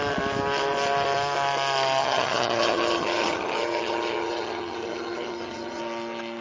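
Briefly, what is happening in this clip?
30cc two-stroke gas engine of an Extra 260 radio-controlled model plane running at speed in a flyby.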